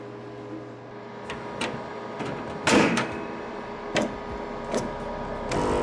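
HP DraftPro pen plotter clicking and clunking as paper is loaded into it, over a steady hum: about eight sharp mechanical clicks and knocks, the loudest about halfway through. A short motor buzz starts near the end.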